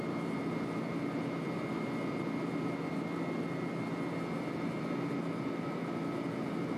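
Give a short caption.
Cabin noise of a McDonnell Douglas MD-11 airliner in cruise flight, heard from inside the cabin: a steady jet engine and airflow rush with a constant low hum and a few faint steady whines.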